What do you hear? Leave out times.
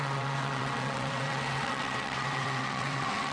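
Pendulum swing ride's drive machinery running with a steady motor hum.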